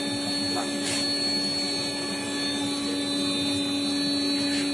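3.5 kg Super Roaster drum coffee roaster running: a steady electric hum with one constant pitched tone over a soft machine drone. A light click about a second in.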